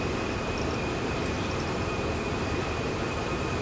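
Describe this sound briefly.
Steady low rumbling room noise with a thin constant high whine, like a fan or appliance running, and a few faint high chirps here and there.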